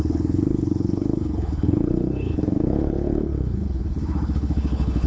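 Sport motorcycle's single-cylinder engine idling close by with a fast, even pulse; the engine note wavers slightly in the middle.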